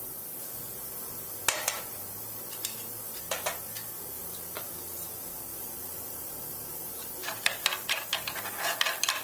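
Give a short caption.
Metal tools on hot iron: scattered clicks and clanks as a red-hot rod is worked in a bending jig.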